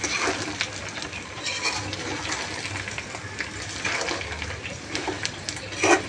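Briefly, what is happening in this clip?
A utensil stirring whole red chilies and garlic cloves in oil in a pan.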